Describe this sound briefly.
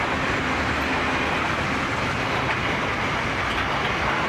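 Freight train hauled by three G-class and XR-class diesel-electric locomotives approaching and passing, a steady deep engine drone that swells as they draw near.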